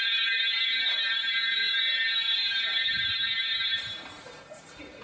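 Hotel fire alarm horns sounding a loud, unbroken steady tone. This is the continuous 'California code' signal, not temporal pulses. The horns drop away about three and a half seconds in.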